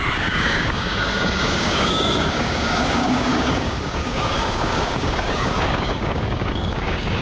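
Intamin launched inverted roller coaster train running at speed through its circuit, heard from the back row: a loud rush of wind over the microphone mixed with the rumble of the train on the steel track, growing louder about half a second in.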